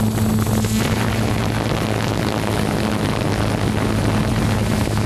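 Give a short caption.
Vintage snowmobile engine idling steadily with a low, even hum. A rushing noise swells and fades over it several times.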